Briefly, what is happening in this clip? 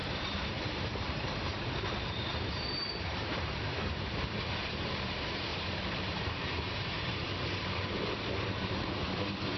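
Freight train's boxcars and tank cars rolling past, a steady rumble of steel wheels on rail throughout.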